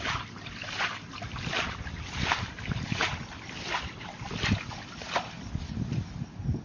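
Hands splashing and sloshing through shallow muddy water while groping along the bottom for fish, in a regular run of splashes about every two-thirds of a second that die down about five and a half seconds in.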